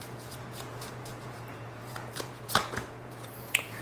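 A deck of tarot cards being shuffled by hand: a quick run of soft card flicks, with a couple of sharper snaps in the second half.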